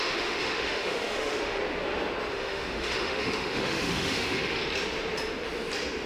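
Ice rink practice sounds: a steady wash of skate blades scraping the ice, with sharp clacks of hockey sticks on pucks, once just after the start and twice in quick succession near the end.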